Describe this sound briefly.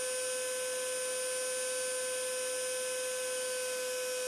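Vacuum cleaner motor running steadily: a constant whine over an even hiss.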